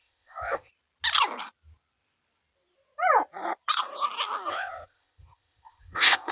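Week-old newborn puppies crying in short, wavering high-pitched calls, in four bouts; the longest, about halfway, is a couple of seconds of overlapping cries.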